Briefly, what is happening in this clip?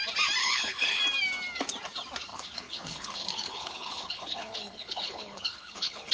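A flock of chickens clucking while they feed.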